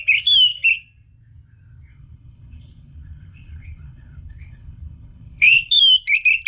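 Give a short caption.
Orange-headed thrush singing.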